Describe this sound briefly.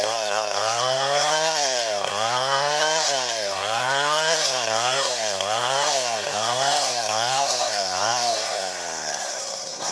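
Stihl 070 chainsaw, a big single-cylinder two-stroke, cutting through a tree trunk.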